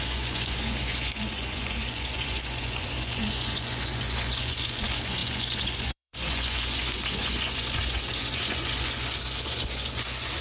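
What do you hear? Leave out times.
Ribeye steaks frying in hot butter and avocado oil in a nonstick pan.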